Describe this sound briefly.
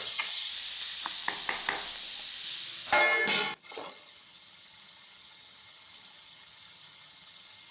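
Diced chayote and onion sizzling in hot oil in a kadai, stirred with a wooden spatula that knocks and scrapes against the pan at intervals.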